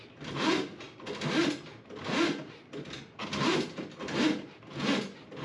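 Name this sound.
rasping tool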